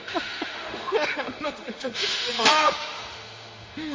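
People's voices without clear words: laughter and strained vocal sounds from a man pushing through a leg extension set, in a few short bursts, with a sharp click about two seconds in.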